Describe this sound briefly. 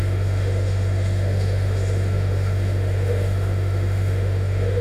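Narrowboat's diesel engine running steadily at slow cruising speed, a constant low drone.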